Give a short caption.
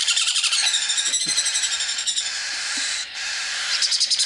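Baby sun conure and cockatiel chicks food-begging.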